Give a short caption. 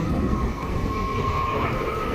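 Electric bike motor whining at a steady pitch while riding, over a constant rush of wind and road noise.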